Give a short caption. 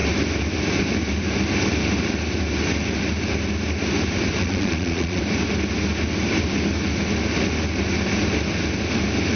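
Light propeller aircraft's piston engine droning steadily in cruise flight, with rushing air.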